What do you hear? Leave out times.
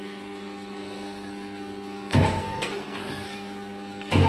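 Bode 5,000 kg welding positioner's electric drive running with a steady hum.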